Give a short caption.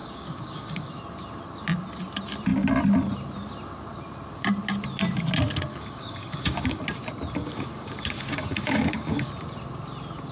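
Outdoor insect sound: a faint steady high insect tone throughout.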